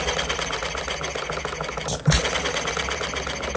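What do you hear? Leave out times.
Model RLE stationary engine running hit-and-miss.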